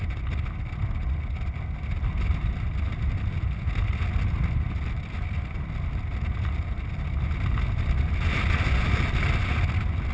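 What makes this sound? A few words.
wind noise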